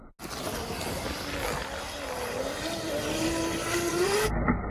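Brushless electric motor of an RC speedboat (Leopard 2000KV) whining as it runs at speed over waves, its pitch dipping and then climbing with throttle. The sound cuts in sharply just after the start and cuts off about half a second before the end, giving way to a muffled low rumble.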